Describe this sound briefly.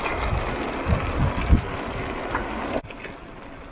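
Steady wind noise on the microphone and tyre noise from a bicycle rolling on asphalt.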